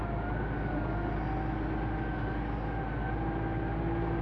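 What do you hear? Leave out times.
JCB 3CX backhoe loader's diesel engine running hard, heard from the operator's seat.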